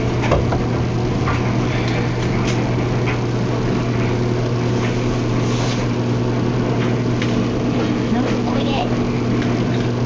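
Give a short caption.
A steady low hum with scattered small clicks and rustles over it.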